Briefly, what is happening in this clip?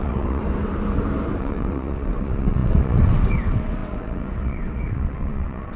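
Outdoor street ambience.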